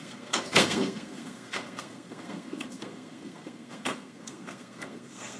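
A few scattered knocks and clatters over faint room noise, the loudest about half a second in and a smaller one about three and a half seconds in.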